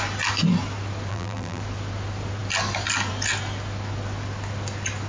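Clicking of a computer keyboard and mouse: two clicks at the start, a quick run of three about three seconds in, and faint ticks near the end, with a soft thump just under a second in. A steady low electrical hum underneath.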